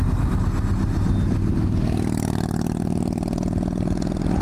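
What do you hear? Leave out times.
Yamaha V-Star 1300's V-twin engine running under way.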